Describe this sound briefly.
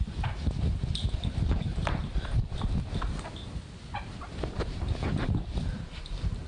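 A cloth eraser rubbing across a whiteboard to wipe it clean, with many scattered short knocks and clicks over a steady low rumble.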